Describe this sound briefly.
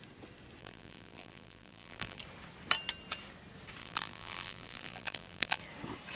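Campfire burning damp wood, crackling with irregular sharp pops and snaps over a steady low hiss.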